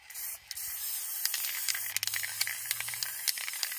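Aerosol spray paint can spraying a steady hiss of paint, with a brief break about half a second in.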